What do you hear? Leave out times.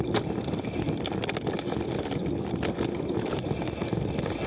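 Mountain bike descending a dirt singletrack at speed. Wind noise roars steadily on the camera's microphone, and the bike rattles and clatters over the trail with frequent sharp knocks.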